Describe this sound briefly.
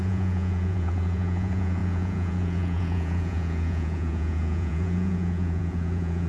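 Komatsu crawler bulldozer's diesel engine running steadily under load as it pushes a pile of dirt and rock.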